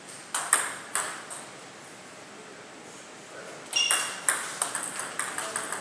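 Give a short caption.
Table tennis ball clicking sharply off rackets and the table.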